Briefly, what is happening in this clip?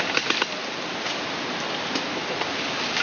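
Steady rushing of river water, with a few short knocks or clicks over it.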